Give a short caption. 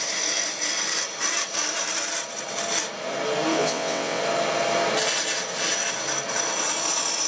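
Scroll saw cutting a curve in a pine board: the blade's rapid strokes rasp through the wood over a steady motor hum.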